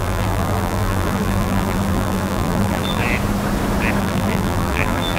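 A flock of coots and ducks on open water giving a handful of short calls, most of them in the second half, over wind noise and a steady low hum.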